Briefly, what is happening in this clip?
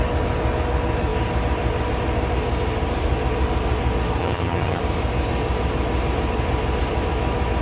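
Diesel train's engine idling while it stands at the platform.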